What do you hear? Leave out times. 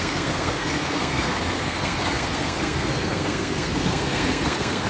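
Heavy tropical-storm rain and strong wind gusts.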